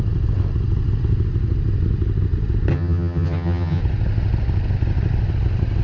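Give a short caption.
KTM 390 Duke's 373 cc single-cylinder engine idling steadily.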